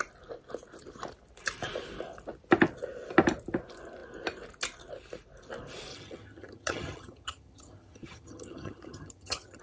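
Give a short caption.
Close-miked chewing and eating sounds: a person eating pounded yam and spinach sauce by hand, with irregular mouth clicks and smacks.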